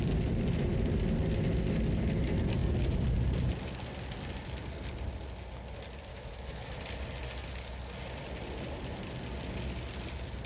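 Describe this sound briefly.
Rain hitting a moving car's windshield with wet-tyre road noise on a highway.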